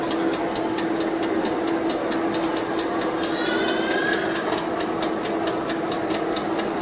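Fast, even clock-like ticking, about four to five thin ticks a second, over a steady low hum.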